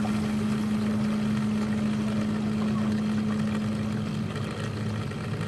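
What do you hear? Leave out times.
Dishwasher motor running with a steady hum under a swishing water noise.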